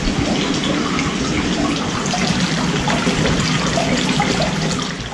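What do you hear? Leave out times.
Hot-spring water pouring steadily from a wooden spout into a wooden bathtub, with a continuous splashing trickle.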